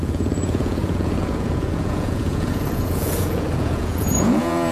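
Motorcycle engines running at low speed in a slow-moving pack, a steady low rumble. Near the end, one engine is revved up and back down.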